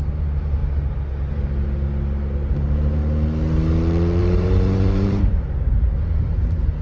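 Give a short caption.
BMW R 1250 GS Adventure's 1254 cc boxer-twin engine and exhaust running while the bike is ridden at highway speed.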